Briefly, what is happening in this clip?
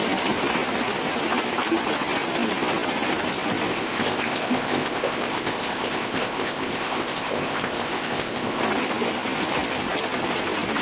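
Heavy rain falling steadily, drops striking a clear plastic sheet as water streams down it, with a constant hiss and many small sharp drop ticks.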